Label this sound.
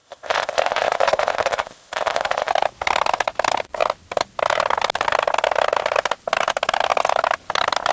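chalk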